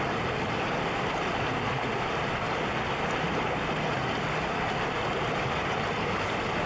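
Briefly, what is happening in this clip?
Shallow river water running fast over a stony bed: a steady rushing and babbling.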